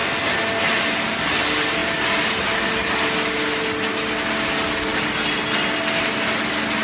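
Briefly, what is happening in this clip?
Horizontal hydraulic baler running: the steady hum of its hydraulic power unit over the dense noise of scrap being pressed in the bale chamber.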